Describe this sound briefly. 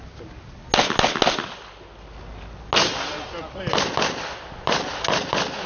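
Pistol shots in quick pairs and short rapid strings, repeated many times. Some shots are sharp and loud, others fainter.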